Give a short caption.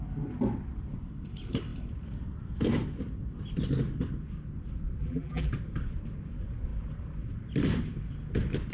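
Tabby cat purring as it is stroked, a steady low rumble under irregular rubbing and knocking where fur and a hand brush the microphone up close.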